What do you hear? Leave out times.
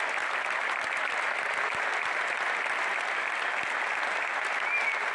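Large stadium crowd applauding steadily, the clapping of thousands of fans blending into one continuous wash of sound: a standing ovation.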